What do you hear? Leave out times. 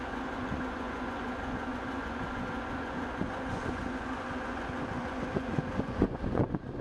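A large engine running steadily, with a constant droning hum.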